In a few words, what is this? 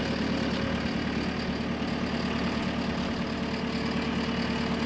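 track loader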